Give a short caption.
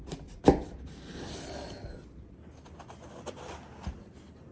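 Food-prep handling sounds on a kitchen work surface.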